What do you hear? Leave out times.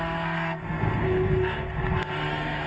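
Spec Miata race car's four-cylinder engine running hard on track, its pitch climbing in stretches and holding steady in others.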